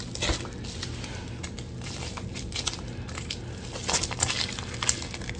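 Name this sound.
plastic packaging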